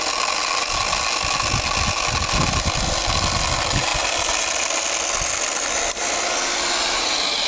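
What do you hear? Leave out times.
Electric chainsaw running continuously and cutting through the branches and trunk of a dry tree. The motor whine dips and recovers in pitch several times.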